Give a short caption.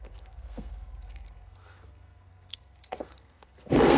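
Tense film soundtrack: a low rumble that fades, with scattered faint clicks and light metallic clinks.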